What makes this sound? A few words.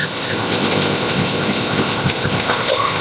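water spray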